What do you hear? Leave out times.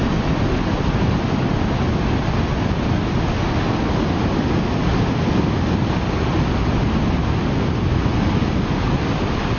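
Small surf waves breaking and washing up a sandy beach in a steady, loud rush, with wind buffeting the microphone.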